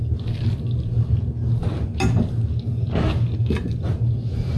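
Close-miked chewing and wet mouth sounds of someone eating, with a few sharp clicks, the sharpest about two seconds in, over a low steady hum.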